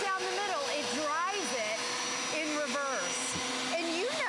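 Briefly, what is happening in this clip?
Hoover Power Scrub Elite carpet and hard-floor cleaner running with a steady whine under talking.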